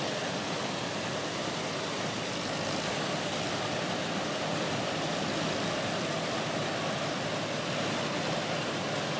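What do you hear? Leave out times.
Vintage farm tractors pulling corn pickers through standing corn: engines running steadily under load with the pickers' machinery working as the elevators carry ears into the wagons.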